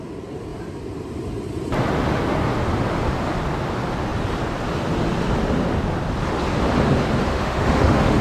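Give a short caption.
Low rumble of wind on the microphone.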